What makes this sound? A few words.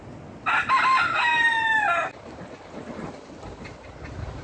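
rooster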